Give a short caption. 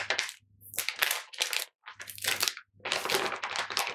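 Plastic pouch of hand-rolling tobacco being handled and opened.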